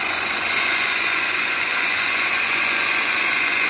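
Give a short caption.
Electric rotary polisher buffing oxidized fiberglass gelcoat with compound.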